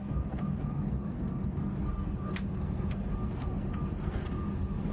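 Cabin noise of an Airbus A319 taxiing after landing: a loud, steady low rumble from the idling jet engines and the rolling airliner. A thin, steady high tone runs over it, with a few faint clicks or rattles.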